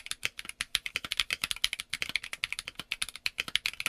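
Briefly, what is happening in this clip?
Continuous typing on a Keychron Q1 V2 mechanical keyboard with an FR4 plate and PE foam, Akko Lavender Purple tactile switches and doubleshot PBT Cherry-profile keycaps. A dense run of keystrokes broken by a few brief pauses.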